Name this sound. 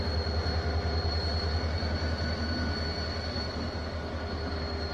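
diesel locomotive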